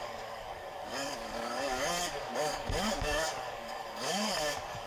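Suzuki RM 85 two-stroke single-cylinder motocross engine revving up and falling back several times as the bike is ridden, with a sharp thump about three seconds in.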